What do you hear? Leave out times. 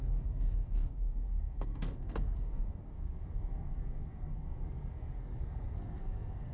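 Pickup truck driving on a snow-covered road, heard inside the cab: a steady low rumble of tyres and engine.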